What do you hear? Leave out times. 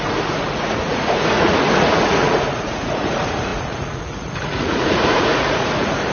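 Sea waves about a metre high breaking and washing onto the beach.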